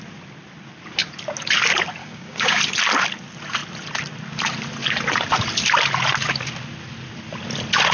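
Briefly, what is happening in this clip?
Water sloshing and splashing in a string of irregular short bursts, as of someone wading through shallow water, over a low steady rumble.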